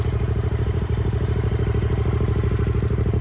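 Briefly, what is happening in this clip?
Hyosung GT250R's air-cooled four-stroke V-twin engine idling steadily, its engine in good running order.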